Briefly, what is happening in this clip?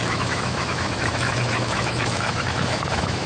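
Pocket bully dog panting, mixed with irregular footsteps on the leafy forest trail.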